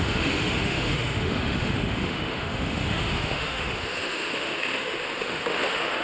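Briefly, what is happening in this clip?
Wind rushing over a GoPro microphone worn by a skating ice hockey player, with the scrape of skates on the ice.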